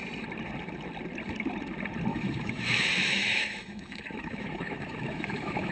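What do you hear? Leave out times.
Underwater recording.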